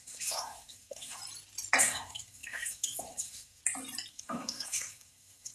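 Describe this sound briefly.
Farfalle pasta and shrimp being stirred and tossed with a spatula in a nonstick frying pan: irregular scrapes and taps of the spatula on the pan, with crackling from the frying food.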